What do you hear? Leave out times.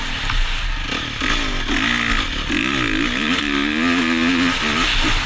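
Honda CRF450 motocross bike's single-cylinder four-stroke engine revving up and backing off again and again as it is ridden hard around the track.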